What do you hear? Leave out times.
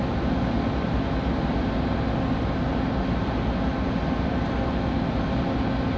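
Fire engines' diesel engines running steadily with a constant hum.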